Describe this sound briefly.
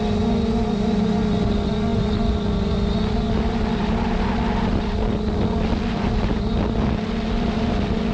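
Multirotor drone's electric motors and propellers humming steadily, heard from the camera on board, with rough wind noise underneath.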